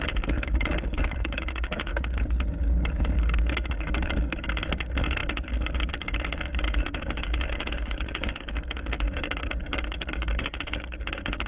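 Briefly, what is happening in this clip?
Mountain bike riding down a trail: tyres rolling over dirt and rock with constant rattling knocks, and heavy wind rumble on a GoPro microphone.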